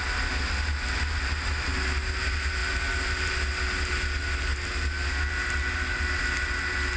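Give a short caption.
Arctic Cat ZR 500 snowmobile engine running on the move, its pitch rising and falling as the throttle varies, with heavy wind rumble on the microphone.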